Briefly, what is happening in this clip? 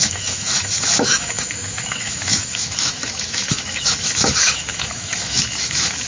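A knife chopping through breadfruit on a woven bamboo tray.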